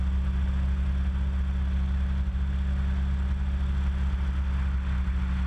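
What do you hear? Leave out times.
Small hovercraft's engine and fan running at a steady cruise, an even loud drone heard on board with no change in pitch.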